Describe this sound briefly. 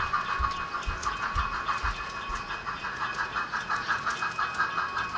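Soundtraxx Tsunami DCC sound decoder in an HO brass N&W K1 steam locomotive model playing fast, even exhaust chuffs as the model runs with its passenger train.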